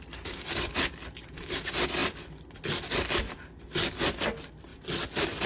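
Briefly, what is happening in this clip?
Kitchen knife slicing through a head of iceberg lettuce, a quick irregular run of crisp crunching cuts.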